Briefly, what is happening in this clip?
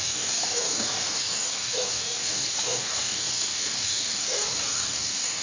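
Creek-side outdoor ambience.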